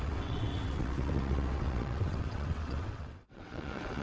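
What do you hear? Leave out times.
City road traffic heard from a moving rickshaw.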